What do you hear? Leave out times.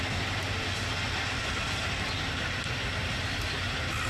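Train rumbling past and moving away, its steady low rumble slowly dying down.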